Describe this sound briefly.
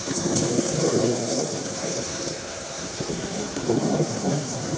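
Wind gusting across the microphone, with the wash of the sea behind it.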